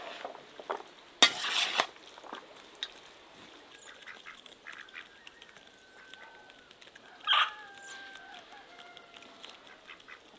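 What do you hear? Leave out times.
Farmyard poultry calling: several loud bursts of calls from domestic waterfowl among chickens and a turkey, with softer calls that glide in pitch in between.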